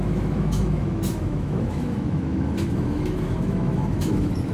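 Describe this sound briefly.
Bus under way, heard from inside the passenger cabin: a steady engine and road rumble with a few irregular sharp clicks and rattles.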